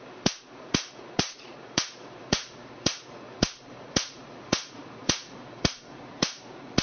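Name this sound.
spark discharge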